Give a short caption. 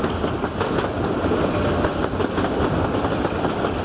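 Train wheels running at speed on the rails, heard from an open coach window: a steady rumbling with a rapid, irregular clickety-clack of wheels over rail joints.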